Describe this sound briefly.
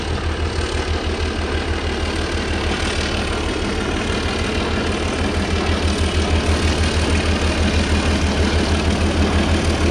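Alco-design diesel locomotive approaching under power: a deep, evenly pulsing engine throb with a thin high whine that slowly rises in pitch, the whole sound growing steadily louder as it comes closer.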